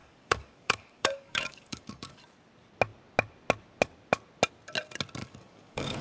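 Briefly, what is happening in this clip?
Sharp wooden knocks of thin kindling being split on a wooden chopping stump.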